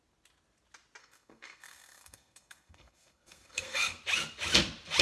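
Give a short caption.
Cordless drill driving screws into ceiling drywall.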